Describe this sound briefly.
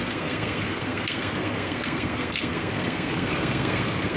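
Steady rushing background noise.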